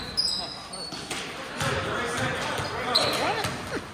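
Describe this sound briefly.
A basketball bouncing on a hardwood gym floor, echoing in a large high-ceilinged hall.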